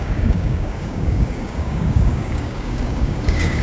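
Outdoor ambience: a low, uneven rumble of wind on the microphone, with no distinct events.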